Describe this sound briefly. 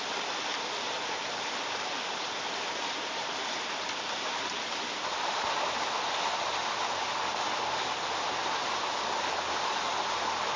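Steady rushing noise of running water.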